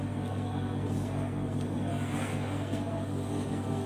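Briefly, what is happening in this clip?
A steady low mechanical hum, unchanging throughout.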